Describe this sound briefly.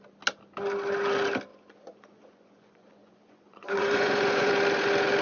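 Electric domestic sewing machine stitching a trouser inseam in three runs.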